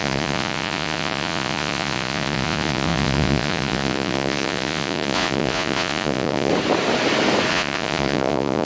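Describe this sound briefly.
Concrete-pour site noise: a machine engine hums steadily under a rushing, wind-like noise on the microphone.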